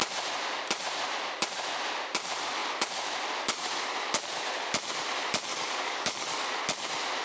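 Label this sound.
pistol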